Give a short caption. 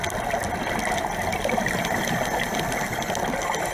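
Underwater ambience picked up by a camera in a dive housing on a coral reef.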